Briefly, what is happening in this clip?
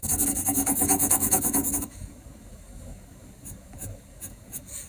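Black Col-Erase pencil scratching on mixed-media drawing paper: faint scattered strokes.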